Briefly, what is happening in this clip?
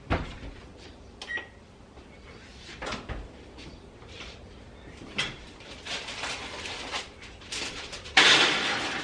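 Cupboard doors and kitchen items being handled: a series of scattered knocks and clicks.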